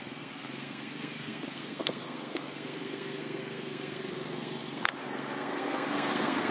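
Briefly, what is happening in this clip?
Steady outdoor background rumble with a low hum, broken by a few sharp clicks.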